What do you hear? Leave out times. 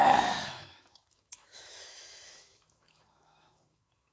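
Close-up eating sounds: soft chewing, biting and small wet clicks of people eating fried chicken and noodles.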